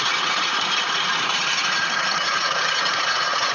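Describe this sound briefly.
Powered sugarcane roller crusher running steadily as cane is fed through: a loud, continuous mechanical drone from its drive and turning iron gears and rollers.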